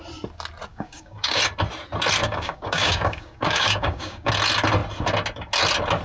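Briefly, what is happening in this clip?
Land Rover LR4 spare tire carrier winch being hand-cranked.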